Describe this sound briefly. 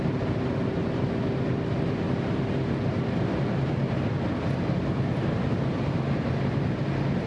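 Car engine and road noise heard from inside the cabin as the car is driven hard.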